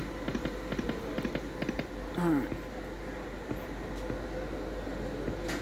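Poker machine gaming-room sound: a steady hum under a scatter of short clicks, with a brief falling tone about two seconds in.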